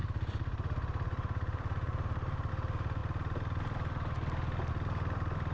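KTM 390's single-cylinder engine running steadily under light throttle as the motorcycle rolls slowly in low gear over a gravel track. The engine note is an even, continuous low pulse with no break.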